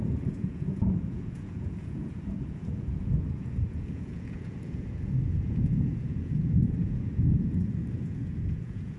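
Rain falling during a thunderstorm, with a continuous low rolling rumble of thunder that swells near the start and again around five and a half to seven and a half seconds in.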